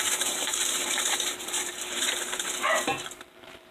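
Dry barbecue rub shaken from a shaker container onto raw chicken wings: a grainy rattling with many tiny ticks that stops about three seconds in. A single sharp knock comes near the end.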